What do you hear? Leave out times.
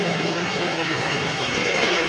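Large sawmill band saw running and cutting through a teak log, a loud steady machine drone.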